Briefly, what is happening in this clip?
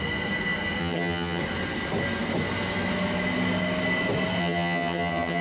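London Overground Class 378 Electrostar electric train running past and pulling away, with a steady high whine and a motor whine that rises in pitch as it gathers speed.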